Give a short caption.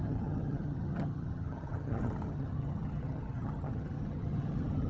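Harley-Davidson Electra Glide's V-twin engine running under way, its note rising and falling several times as the bike accelerates and eases off.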